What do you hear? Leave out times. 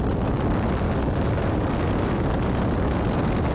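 Steady wind rush on the microphone of a Honda Gold Wing touring motorcycle cruising at motorway speed, with the bike's engine and tyre noise running underneath.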